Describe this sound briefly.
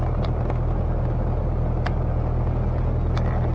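Cessna 172's piston engine and propeller running on the ground, heard from inside the cabin as a loud, steady low drone.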